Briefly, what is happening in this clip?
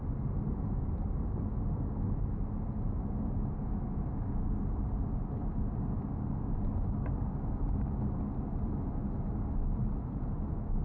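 Steady road noise of a car driving at highway speed, heard from inside the cabin: a continuous low rumble of tyres and engine.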